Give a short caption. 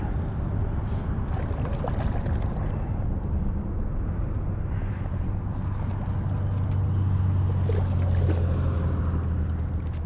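Wind buffeting the microphone.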